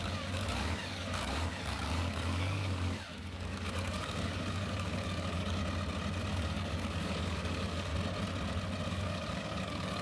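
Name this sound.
tractor engine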